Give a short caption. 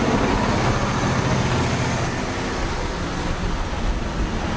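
Heavy truck engine idling with a steady high whine.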